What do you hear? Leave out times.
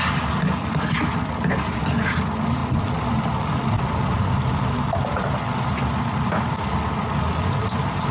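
Beef curry sizzling in a nonstick pan as a spatula stirs it, with a steady frying hiss and irregular sharp scrapes and taps of the spatula against the pan.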